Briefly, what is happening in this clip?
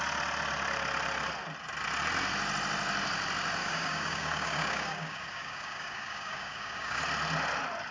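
Massey Ferguson 385 tractor's four-cylinder diesel engine running under load as it pulls a trolley heaped with soil through soft mud.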